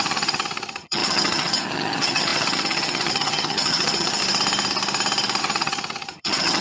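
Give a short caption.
Chef's knife chopping onion and garlic on a wooden cutting board, sped up on fast forward into a rapid, continuous rattle of blade strikes.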